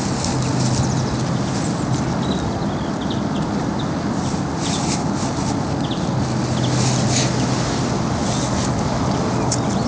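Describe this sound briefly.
Puppy digging and rooting in dry grass, with scattered dry rustling and crackling clicks, over a faint steady low hum.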